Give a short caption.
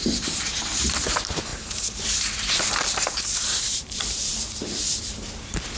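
Room noise from a live studio microphone: a steady low hum with scattered small clicks, knocks and rustles, like desk and paper handling.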